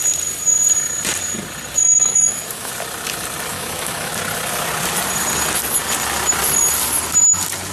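Toyota Land Cruiser SUV driving slowly past over forest floor: low engine running that grows louder as it nears, with tyres crunching through leaf litter and a few sharp cracks of snapping twigs.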